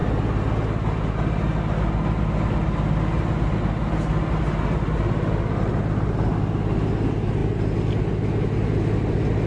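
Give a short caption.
Asphalt cold milling machine at work: its diesel engine runs steadily under the grinding noise of the milling drum and conveyor as the old road surface is cut up and loaded into a dump truck.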